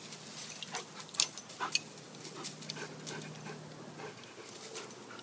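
German Shorthaired Pointer forcing its way into a leafy shrub: twigs and leaves rustling and crackling in sharp, irregular snaps, loudest between a half and one and a half seconds in, with the dog's breathing as it noses through. A faint low drone sits underneath and stops about three and a half seconds in.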